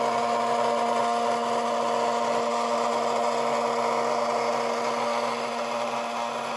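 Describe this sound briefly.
Twin 775 brushed DC electric motors driving an RC boat's propellers, running steadily with a motor whine over a hiss.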